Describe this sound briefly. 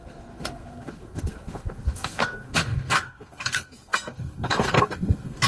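Irregular sharp metallic clinks and knocks from work on a steel truck wheel rim during a tyre change, a dozen or more at uneven spacing, some ringing briefly.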